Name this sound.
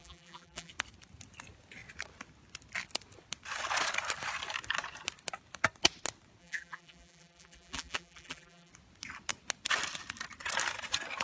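campfire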